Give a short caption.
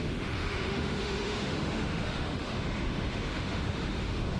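Triumph Speed Triple's three-cylinder engine under hard riding on track, rising in pitch as it accelerates several times and dropping back between for the corners, under heavy wind rush on the bike-mounted microphone.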